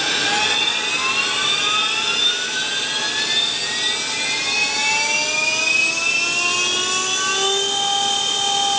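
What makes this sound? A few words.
spindle motor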